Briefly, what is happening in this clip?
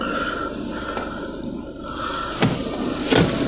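Steady low drone inside a car cabin.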